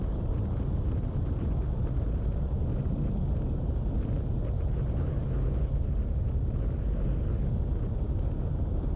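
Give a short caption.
Steady low rumble of a motorcycle at cruising speed: engine drone mixed with wind rush over the microphone.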